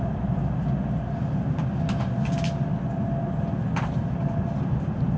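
Cabin noise of a Kyushu Shinkansen train running just after departure: a steady low rumble, with a few short sharp clicks about one and a half and three and a half seconds in.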